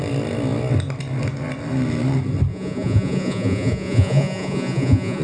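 Sport quad (ATV) engines racing, revving up and down steadily as several quads run close together.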